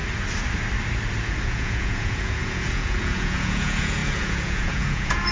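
Steady low background rumble with a hiss, the kind of din that passing traffic or a kitchen burner makes. A short pitched sound with several tones starts near the end.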